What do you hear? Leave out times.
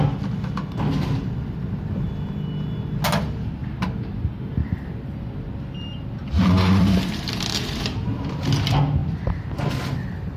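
Weigh-metric granule packing machine running through its cycle.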